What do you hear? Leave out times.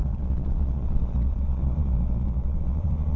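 Motorcycle engine running at a steady cruising pace, heard from on board the bike.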